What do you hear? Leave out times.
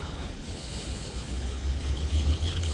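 Low, uneven rumble of wind buffeting the microphone.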